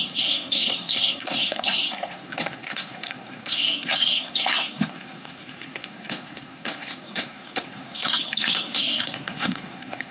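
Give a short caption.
Water splashing and dripping in a stainless steel bowl as a whole raw chicken is lifted out and washed in it, with sharp clicks and taps against the bowl.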